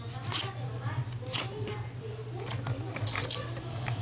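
A sheet of paper being handled and creased by hand for origami, with crisp rustles. Three of them are sharper and louder than the rest, about a second apart.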